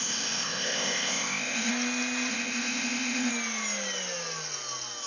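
Bestline AL-500P power feed's brushed motor whining as its speed is turned up with a substitute 10K potentiometer: the pitch rises over about two seconds, holds for a second or so, then falls as the speed is turned back down. The speed responds smoothly to the test potentiometer, showing that the unit's original speed-control potentiometer is the fault.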